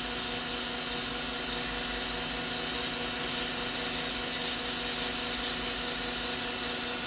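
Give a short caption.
1750 PSI electric pressure washer running steadily: a constant motor-and-pump hum with a high whine over the hiss of its water jet spraying drum sander sandpaper.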